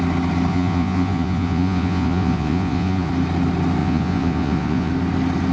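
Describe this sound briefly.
Diesel engine of a heavy road-building machine running steadily, a low even drone.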